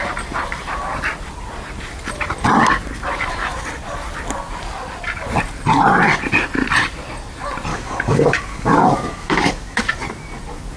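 A dog growling in several short bursts while it plays with a ball.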